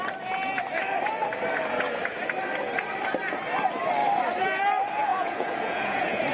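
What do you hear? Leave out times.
Many voices shouting and cheering over one another without a break, team supporters calling out through a soft tennis point.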